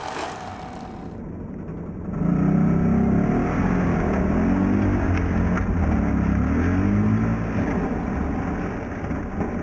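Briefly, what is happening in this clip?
Radio-controlled monster truck engine revving up and down at a high pitch.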